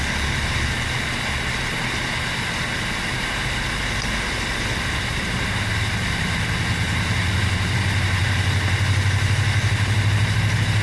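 A low, steady motor-like hum that grows a little louder and pulses quickly in the second half.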